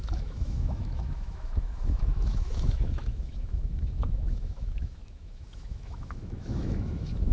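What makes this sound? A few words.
wind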